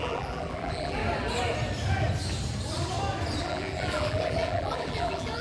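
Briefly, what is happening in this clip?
A basketball bouncing on a hardwood gym floor during a game, amid steady chatter and calls from players and spectators, echoing in the large hall.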